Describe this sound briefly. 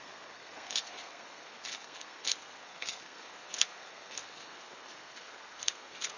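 A knife scraping the scales off a fish on a wooden stump.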